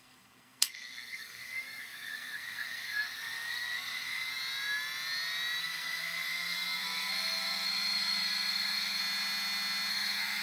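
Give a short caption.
Three 60mm brushless DC fans starting up together.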